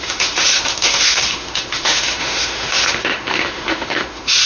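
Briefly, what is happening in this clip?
Small laundry scent booster beads poured from a plastic measuring cup into a glass jar.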